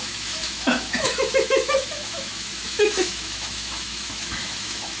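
A person laughing: a quick run of short 'ha' pulses about a second in, then a shorter burst about three seconds in.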